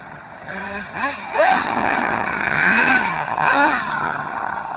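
Twin Kyosho GXR28 two-stroke nitro engines of a radio-controlled Giga Crusher monster truck revving up and down as it drives, the pitch rising and falling several times.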